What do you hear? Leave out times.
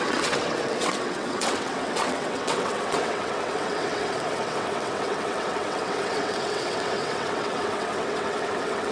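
Mercedes CL500's V8 engine idling steadily.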